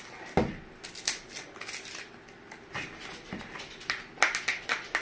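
Foil drink pouch crinkling as it is handled and a straw is pushed into it: faint, scattered short crackles, coming thicker near the end.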